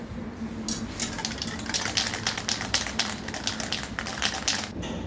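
Aerosol spray can being shaken, its mixing ball rattling fast inside, from about a second in until it stops near the end.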